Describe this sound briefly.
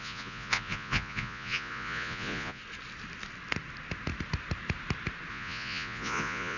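Irregular sharp clicks and crackles of dry rotten wood and ground litter being handled, over a steady high hiss.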